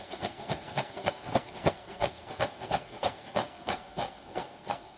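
Straw being shaken out of a cloth sack in quick, even shakes, about three a second, each a short rustling swish, as it is spread into a trodden manure-and-straw mix.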